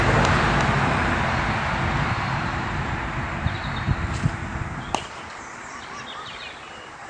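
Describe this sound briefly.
A passing vehicle.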